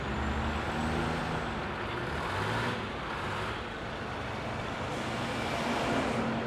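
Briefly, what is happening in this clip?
Bus station ambience: bus engines running over a steady traffic rumble, with air brakes hissing several times.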